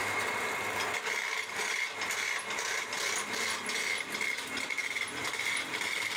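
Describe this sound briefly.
Wood lathe running steadily with a whine, spinning a wooden blank for a charpai leg.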